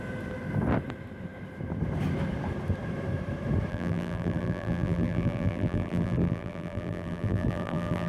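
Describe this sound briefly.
Berlin S-Bahn class 485 electric train accelerating away from a station.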